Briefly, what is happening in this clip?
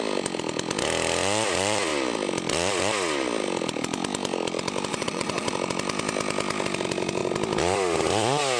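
Holzfforma G660, a roughly 92 cc two-stroke clone of the Stihl 660, running loud at high revs as it cuts into a standing tree. Its engine pitch drops away and climbs back several times as the throttle and the load in the cut change.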